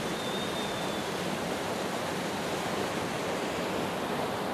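Water released through open sluice gates rushing and churning down a stone-walled drain channel, a loud, steady rush. It cuts off abruptly near the end.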